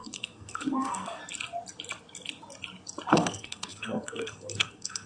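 Miniature pinscher lapping milk from a plastic tub: faint, irregular wet laps and small clicks, one louder about three seconds in.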